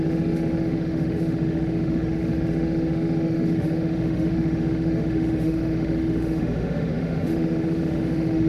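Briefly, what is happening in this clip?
Steady loud drone of a Boeing 777-300ER and its pushback tug during pushback, heard close beside the nose gear, with a constant low hum.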